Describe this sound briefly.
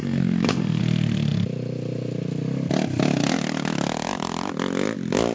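Yamaha YFZ450 sport quad's single-cylinder four-stroke engine being ridden hard, its pitch rising and falling again and again with throttle and gear changes. Scattered sharp clicks and knocks throughout.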